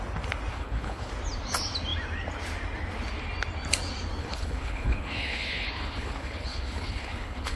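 Forest birds calling on and off, with short chirps near two seconds in and a harsher, rasping call about five seconds in, over scattered footsteps on a gravel path and a low rumble.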